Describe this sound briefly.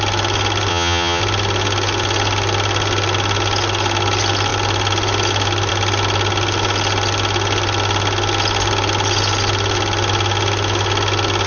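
A steady motor hum and whirr with a strong low hum and a few fixed higher tones, unchanging throughout. It does not come from the trains on screen, since the film is silent.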